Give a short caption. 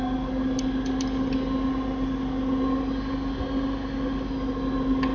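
Steady electrical hum and hiss of the recording setup.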